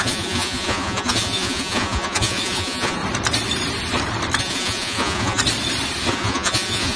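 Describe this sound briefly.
Automatic horizontal cartoning machine running.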